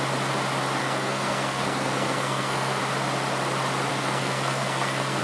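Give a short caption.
Stream water running steadily, with a steady low hum underneath.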